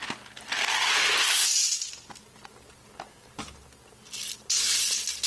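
Dry penne pasta poured from a cardboard box into an Instant Pot, rattling out in two pours, about half a second in and again near the end, with a few light clicks in between.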